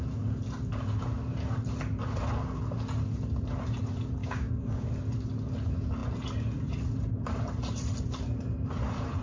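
Hands squishing and kneading a raw ground-beef meatloaf mix, wet with milk, giving soft irregular squelches. A steady low hum runs underneath.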